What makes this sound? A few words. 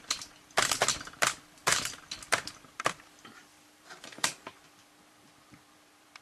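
knocking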